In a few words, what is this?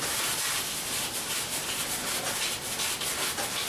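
paintbrush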